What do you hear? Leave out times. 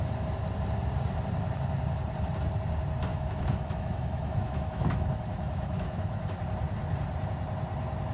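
Scania L94UB Wright Solar single-deck bus heard from inside the passenger saloon while driving: a steady low diesel engine drone with a constant whining tone over it. Short rattles and knocks from the bus body come now and then.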